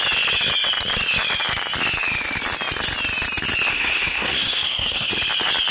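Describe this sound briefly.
Ground-launched consumer fireworks going off close by: a dense, continuous run of sharp cracks and pops.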